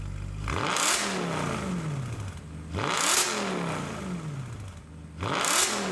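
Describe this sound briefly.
Audi RS4 B8's 4.2-litre V8 through an Armytrix cat-back exhaust, loud and stationary, idling and blipped in sharp free revs. There are three quick revs, a spell at idle, three more.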